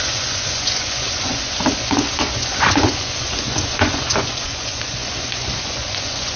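Dough patties shallow-frying in hot oil in a frying pan: a steady sizzle, with a run of sharp pops and crackles for a couple of seconds around the middle.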